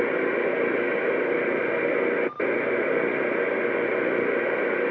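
Steady hiss of static from a Uniden Bearcat 880 CB radio's speaker while it receives a channel with no voice on it. About two and a half seconds in there is a brief click and dropout.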